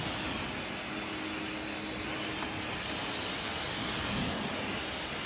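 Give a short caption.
Greenworks 1600 PSI electric pressure washer running, its jet of water hissing against the truck's wheel, tyre and body panels as it rinses off foam, over the steady hum of the motor and pump.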